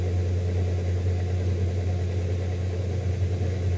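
Steady low hum, like a motor or appliance running, with a faint even hiss over it.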